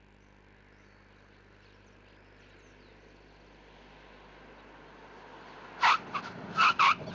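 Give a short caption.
Ford EcoSport SE TDCi diesel SUV approaching along a road, its engine and tyre noise growing slowly louder as it nears.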